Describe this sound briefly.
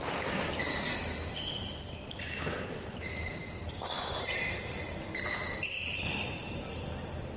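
Badminton rallies: rackets hitting the shuttlecock with sharp strokes, and court shoes squeaking on the floor between shots.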